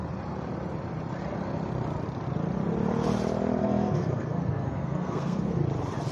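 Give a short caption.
A motor vehicle's engine revving up and down several times as it moves through knee-deep floodwater.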